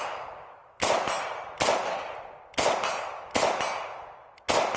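Ruger Mini-14 .223 semi-automatic rifle firing six shots at a steady pace of about one a second. Each sharp crack is followed by a long echo dying away.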